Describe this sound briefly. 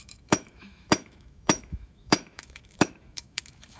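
Claw hammer repeatedly smashing a small speaker on asphalt.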